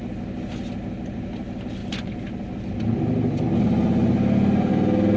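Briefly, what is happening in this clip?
Turbocharged Chevrolet Silverado pickup with a full exhaust, heard from inside the cab. It idles.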